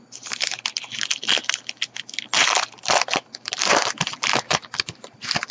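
Foil wrapper of a 2014 Panini Elite football card hobby pack crinkling and tearing as it is ripped open by hand: a run of irregular crackles, loudest about two and three and a half seconds in.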